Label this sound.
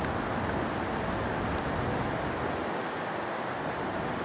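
songbird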